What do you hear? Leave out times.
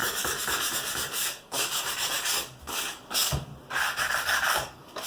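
Small wooden piece being sanded by hand with 150-grit sandpaper: quick back-and-forth scratching strokes.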